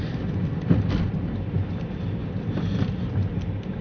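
Car engine and tyre noise heard from inside the moving car's cabin, a steady low rumble, with a short knock about a second in.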